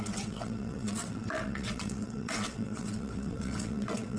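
A spatula stirring a thick yogurt-and-spice paste in a non-stick pan, with four sharp scrapes or taps of the spatula against the pan, over a steady low hum.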